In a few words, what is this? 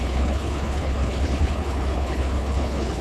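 bulldozer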